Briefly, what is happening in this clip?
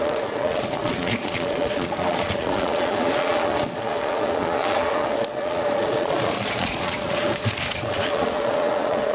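Vacuum cleaner running steadily through a hose attachment, sucking up a pile of small mixed debris off carpet, with the bits rattling and crackling through the nozzle and hose.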